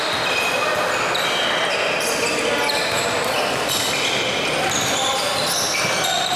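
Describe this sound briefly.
Basketball game in a hardwood-floored gym: sneakers squeaking in many short chirps as players cut and run, a ball bouncing, and indistinct player voices in the big room.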